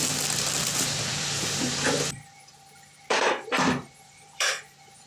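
Crinkling and rustling of a clear plastic bag being handled, a dense crackle that stops about two seconds in. After that come four short, separate handling sounds, each under half a second, spaced about a second apart.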